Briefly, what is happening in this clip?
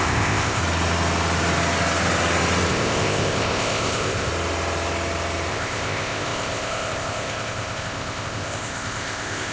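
Cook's AC-3667T portable bandsaw sawmill running steadily as its blade saws a board off an oak log.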